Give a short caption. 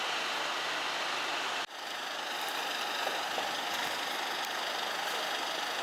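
Scania P280 fire engine's diesel engine running steadily at low revs.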